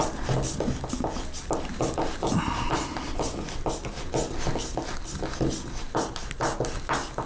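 A hand screwdriver driving a screw into a towel bar's mounting bracket, into a stripped drywall hole packed with paper: irregular clicks and scraping, several a second, as the bit turns in the screw head and the screw bites.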